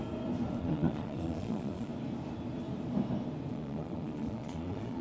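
London Underground Hammersmith & City line train heard from inside the carriage: a steady rumble, with a few faint clicks.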